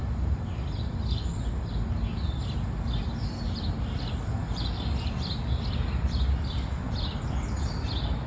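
Small songbird chirping with many short, high, falling notes, two or three a second, over a steady low rumble.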